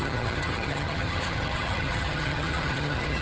Yuyuan Road, Shanghai - walking in the Street
walking in the Street, Binaural recording, Zoom H6+ Soundman OKM II